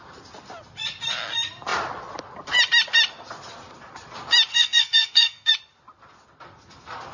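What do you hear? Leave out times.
Red-breasted parakeet calling.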